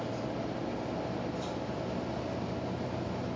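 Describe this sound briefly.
KiHa 110 series diesel railcar pulling away from a station, heard from inside the passenger cabin. The diesel engine runs under load as the train gathers speed.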